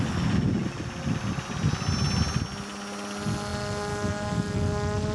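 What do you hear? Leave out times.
RC model autogyro's motor and propeller running in flight.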